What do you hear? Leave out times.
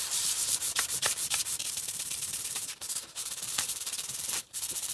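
A VW oil pump cover rubbed face-down on 500-grit sandpaper over a flat steel plate: a steady gritty scraping with a few brief pauses. The face is being lapped flat to remove pitting.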